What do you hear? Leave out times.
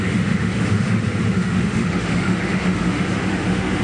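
Steady mechanical drone and low hum of a broiler house.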